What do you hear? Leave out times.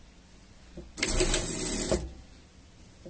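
Industrial sewing machine stitching a short seam in two brief runs.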